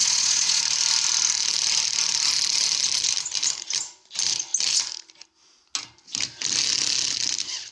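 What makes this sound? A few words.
impact wrench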